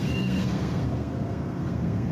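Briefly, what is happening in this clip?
Steady low background rumble.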